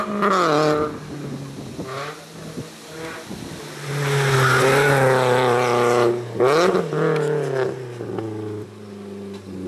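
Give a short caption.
Volkswagen Lupo slalom race car's engine revving hard, its pitch climbing and falling again and again as the car accelerates and brakes between the cones.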